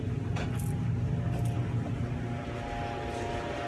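A low steady hum with a few faint rustles of a phone being handled, and a faint steady high tone from about a second in.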